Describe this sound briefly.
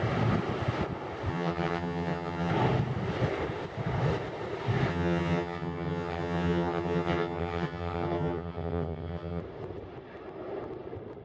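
Jet engines of a Boeing 737-900 running as the airliner moves along the runway.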